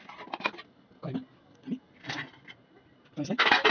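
A person speaking in short, broken-up fragments with pauses between them, the loudest just before the end.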